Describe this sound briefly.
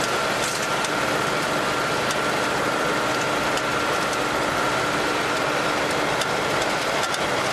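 Sawdust pellet production line running: electric-motor-driven hammer mill and vertical ring-die pellet mill, giving a loud, steady machine noise with a hum.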